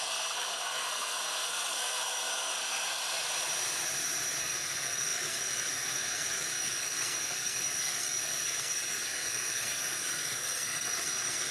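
Engines of an ATR-type twin-turboprop airliner running steadily at close range, a rushing noise with a steady high whine. About three seconds in it turns fuller and deeper, and near the end it cuts off suddenly.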